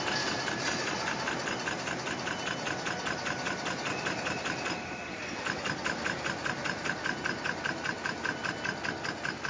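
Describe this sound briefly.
Polystar RH wicketer bag-making machine running, with a fast, even clatter from its repeating cycle.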